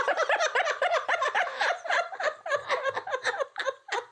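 Women laughing together, the laughter dying away near the end.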